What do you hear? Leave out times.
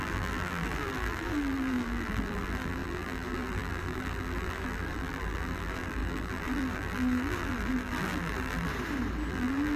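Small electric motor driving a homemade cardboard front axle through a chopstick drive shaft and plastic spur gears, running with a steady whir.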